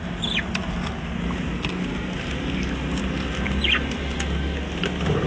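Budgerigars giving a few short falling chirps, about three in all, over scattered light clicks and scratches. A steady low hum runs underneath.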